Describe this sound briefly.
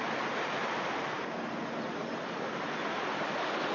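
Small harbour waves washing against the shore.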